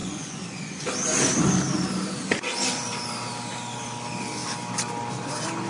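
Steel trowel scraping and smoothing wet cement mortar, in two strokes with a falling hiss, and a short click between them.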